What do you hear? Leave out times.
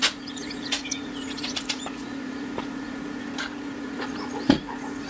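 Clicks and light knocks of small parts being handled and set down on a table, over a steady low hum, with scattered short chirping sounds throughout.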